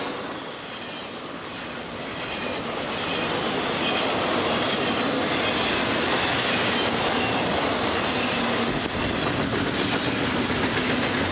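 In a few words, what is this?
train horn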